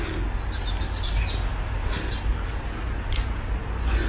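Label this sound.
bird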